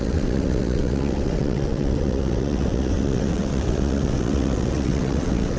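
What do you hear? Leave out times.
Steady rushing of water spilling over a low weir in a stream.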